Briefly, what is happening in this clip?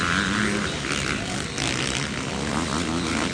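Several supercross dirt bikes racing around the track, their engines revving up and falling off again and again as the riders open and close the throttle.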